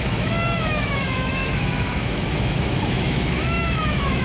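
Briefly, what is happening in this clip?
Steady low rumble of engines and road traffic at a construction site beside an expressway.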